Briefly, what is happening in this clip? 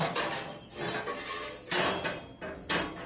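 A steady hiss.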